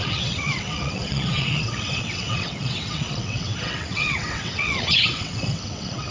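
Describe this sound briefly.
Outdoor morning ambience: many small birds chirping in quick, scattered calls over a steady chirring of insects.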